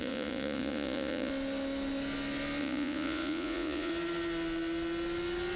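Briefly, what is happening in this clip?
Honda CBR600RR inline-four engine at high revs, heard onboard with wind rush: the revs ease off slightly and hold steady through a long corner.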